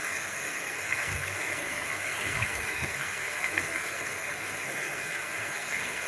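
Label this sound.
simmering curry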